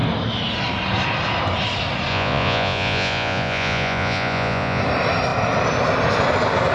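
A military jet trainer flying past: a loud, steady rush of jet engine noise with a high whine running through it. A twin-turboprop transport's low propeller hum drops out just as it begins.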